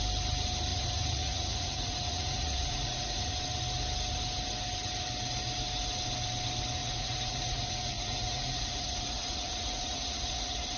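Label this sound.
lathe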